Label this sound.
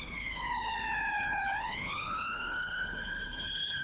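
siren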